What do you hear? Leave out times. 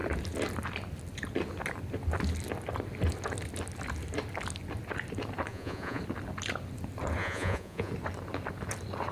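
Close-miked eating sounds: fingers mixing rice into chicken liver and gizzard curry on a plate, and chewing, a dense, irregular run of clicks and smacks.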